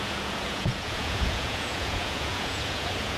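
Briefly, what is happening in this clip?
Steady outdoor hiss of wind and rustling vegetation.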